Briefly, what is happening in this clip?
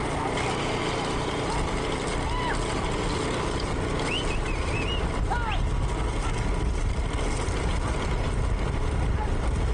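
Steady low rumble of a vehicle engine with wind noise, under shouting voices and a few short, high, whistle-like calls.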